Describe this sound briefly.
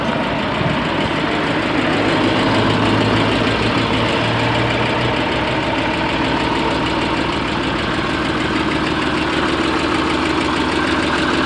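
Range Rover Sport's 2.7-litre V6 turbodiesel idling steadily, heard from outside the car.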